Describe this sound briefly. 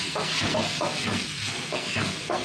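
Onions and ground spices sizzling in oil in a non-stick frying pan while a spatula stirs them, scraping and knocking against the pan at an irregular pace.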